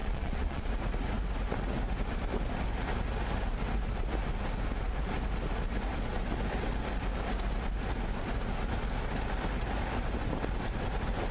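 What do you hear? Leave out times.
Steady road and wind noise of a car driving at highway speed, heard from inside the cabin.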